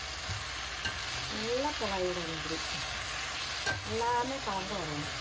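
Shredded cabbage sizzling in hot oil as it is stir-fried for cabbage poriyal in a stainless steel pan. A spatula scrapes through it and taps the pan sharply about half a second in and again about three and a half seconds in.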